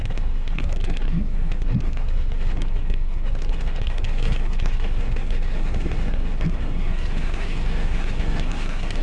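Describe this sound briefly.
Heavy rain pelting a car's windshield and roof, heard from inside the car: a dense steady patter with many small thumps.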